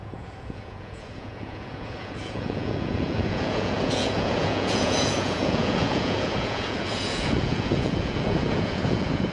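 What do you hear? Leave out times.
KiwiRail train passing on the line, its wheels clicking over the rails.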